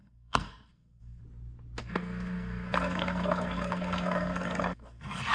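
Keurig single-serve coffee maker brewing: the lid clicks shut, the pump starts humming, and then hot water pours steadily into a travel tumbler for about three seconds before stopping abruptly, followed by a short hiss.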